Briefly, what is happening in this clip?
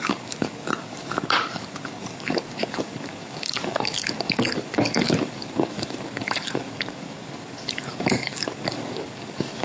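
Close-miked biting and chewing of hard, brittle gray slabs: sharp crunches and crumbling.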